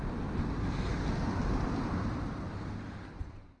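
A steady rushing noise that fades over the last second and cuts off abruptly near the end.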